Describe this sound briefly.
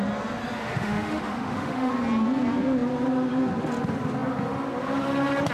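Renault Clio Super1600 rally car's 1.6-litre four-cylinder engine revving hard up and down through a tight chicane.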